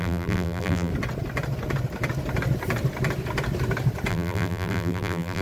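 Merryweather self-contained steam fire-pump engine running, with a steady low hum under regular knocking beats at about three a second.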